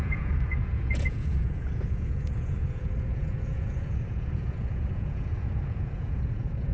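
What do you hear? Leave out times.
Road and engine noise inside a moving car's cabin: a steady low rumble.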